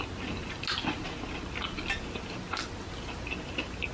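A person eating with their fingers: quiet chewing, with soft mouth clicks and small crunches. A sharper click comes about a second in and another near three seconds.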